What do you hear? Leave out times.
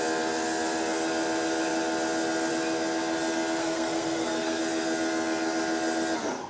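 Small electric pressure washer's motor and pump running with a steady whine and the hiss of the spray.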